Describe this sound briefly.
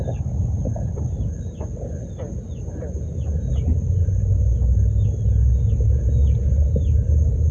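Frogs calling.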